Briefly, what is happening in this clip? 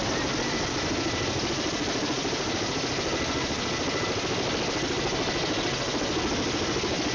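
Firefighting helicopter hovering low overhead while loading water, its rotor chop and turbine loud and steady throughout.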